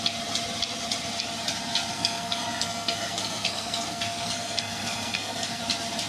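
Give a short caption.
Water from a tractor-driven irrigation pump gushing out of the discharge pipe into a concrete tank and rushing away down a channel: a steady, unbroken rushing splash, with a faint steady hum from the tractor and pump beneath it.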